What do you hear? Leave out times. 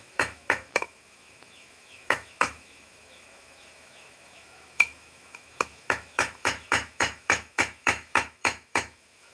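Hammer striking a steel punch against a Honda New Megapro motorcycle drive chain, driving out a link pin to shorten the chain. A few spaced metallic blows.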